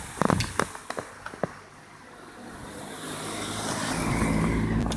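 A motor vehicle driving past, its engine and road noise swelling to a peak near the end. A few sharp knocks come in the first second or so.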